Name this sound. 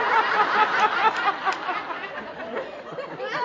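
audience laughter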